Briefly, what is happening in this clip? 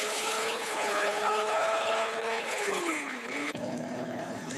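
Competition rally cars at full effort on a tarmac sprint stage.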